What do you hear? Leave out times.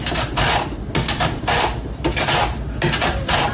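Red onion in a hand guard pushed back and forth over an Epicure 4-in-1 mandoline's 3x3 mm julienne blade: about a dozen scraping cutting strokes in a steady rhythm.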